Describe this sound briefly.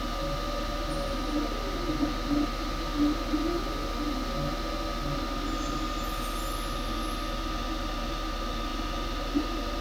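A 20-watt diode laser cutter running.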